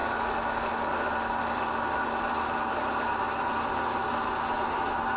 Electric trailer jack sounds like an electric winch, lift or door actuator